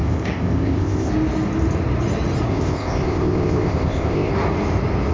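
Cabin noise of a Hong Kong MTR M-Train running in the tunnel: a steady rumble of wheels on rail, with a motor whine rising slowly in pitch as the train picks up speed.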